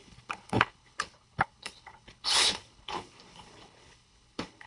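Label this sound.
impact driver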